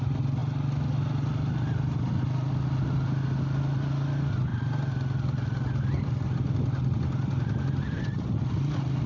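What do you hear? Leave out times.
Motorcycle engine running at a steady speed while riding, with wind noise on the microphone.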